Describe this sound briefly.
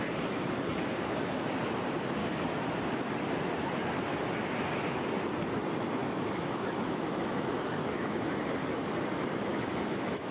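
River rapids rushing steadily past an inflatable raft: a constant, even wash of white water.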